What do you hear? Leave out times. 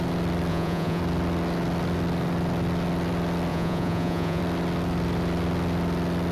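A fishing boat's engine running steadily and loud, with a constant droning hum.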